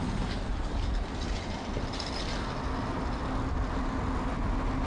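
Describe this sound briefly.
Vehicle traffic rumbling past.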